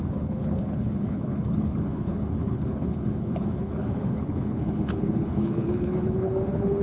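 Steady low outdoor rumble, with a faint engine hum that slowly rises in pitch from about the middle on, and a few faint clicks.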